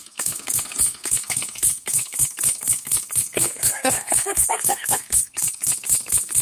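Engine DIY 'three-stroke' model gasoline engine with 12-volt buzz-coil ignition running, a quick, even string of sharp clicks at about five a second.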